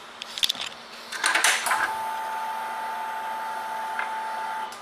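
Clicks as the ignition of a Kawasaki Vulcan 1700 Vaquero is switched on, then a steady electric whine for about three seconds that cuts off sharply. This is typical of the fuel pump priming before the engine is started.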